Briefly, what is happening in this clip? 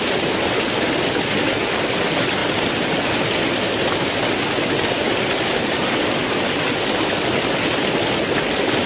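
Waterfall and river rapids rushing steadily, white water pouring and splashing over rocks.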